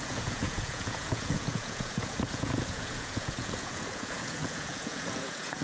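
Small mountain stream running over rocks, a steady rushing, with many irregular low thumps and rustles close by, busiest in the first half.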